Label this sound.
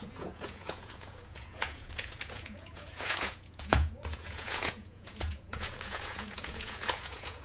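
card packs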